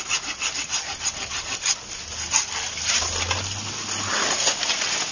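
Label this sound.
hand saw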